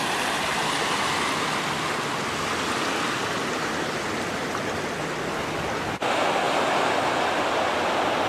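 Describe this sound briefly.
Shallow ocean surf washing in thin sheets over flat, wet sand: a steady rush of water.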